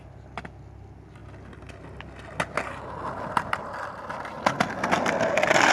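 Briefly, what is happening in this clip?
Skateboard wheels rolling over pavement.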